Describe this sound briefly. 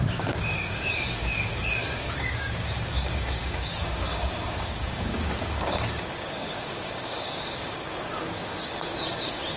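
Outdoor ambience with small songbirds singing.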